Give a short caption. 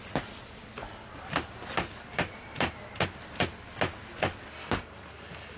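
Wooden mallet striking the string of a traditional cotton-fluffing bow, beating and loosening cotton for quilt filling.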